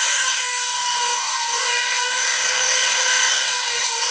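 Small high-speed rotary tool with a cutting disc slicing through model railway rail: a steady high motor whine with a harsh grinding rasp while the disc bites. The pitch sags briefly under load about three and a half seconds in, and the tool stops at the end.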